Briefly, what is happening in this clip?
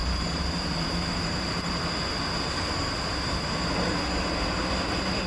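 Steady drone of heavy diesel machinery, dump trucks and a crawler bulldozer working, with a low hum and a constant high whine over it.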